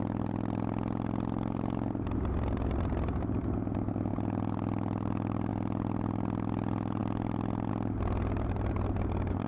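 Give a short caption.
Harley-Davidson Forty-Eight's air-cooled V-twin, breathing through a Vance & Hines exhaust, running at a steady loud level. Its engine speed steps up and down to new steady pitches about half a dozen times.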